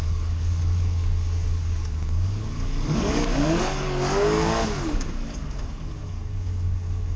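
A 1979 Corvette's V8 idling with a steady low hum, heard from inside the cabin. About two seconds in it is revved once, rising in pitch, holding and falling back over about two and a half seconds, then it settles back to idle.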